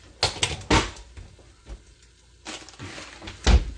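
Off-camera kitchen handling noises: sharp knocks about half a second and a second in, and a louder one near the end, with a soft rustle shortly before it.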